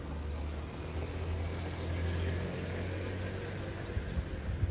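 Street traffic: a motor scooter passing close by, its engine and tyre noise swelling to a peak about two to three seconds in and then fading, over a steady low rumble.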